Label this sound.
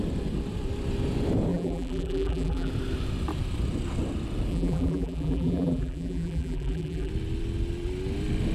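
motorcycle engine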